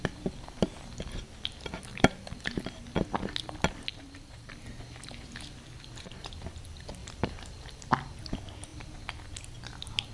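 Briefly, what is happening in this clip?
Close-miked chewing of soft khichdi eaten by hand: a steady run of wet mouth clicks and lip smacks.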